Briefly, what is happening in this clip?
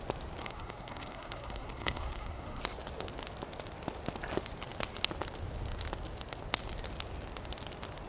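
Paper wrapping crinkling and rustling, with a knife working on a wooden stick, over scattered sharp crackles from a bed of campfire embers; two snaps stand out above the rest.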